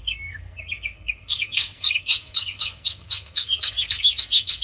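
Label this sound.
duckling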